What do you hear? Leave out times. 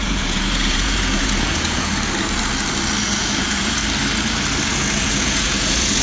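Märklin Z-gauge Schauffele 'Ludmilla' (BR 232) model diesel locomotive running under analog control with its cars, no sound decoder fitted: a faint whir of its tiny motor and wheels on the rails over a low steady hum.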